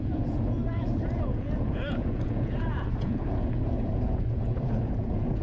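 Wind on the microphone and tyre noise from an electric mountain bike rolling along a dirt trail, heard as a steady loud rush. A few brief, higher wavering sounds come through between about a half and two and a half seconds in.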